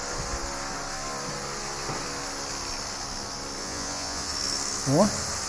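A steady machine hum made of several fixed tones, with a faint high whine above it, holding level without change.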